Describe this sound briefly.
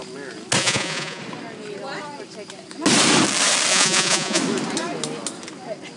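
Aerial fireworks.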